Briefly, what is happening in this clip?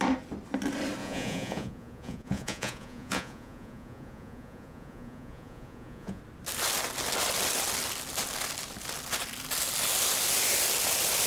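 Thin plastic food bag crinkling and rustling loudly in long stretches as it is handled and opened.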